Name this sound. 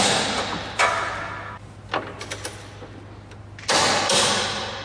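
torque wrench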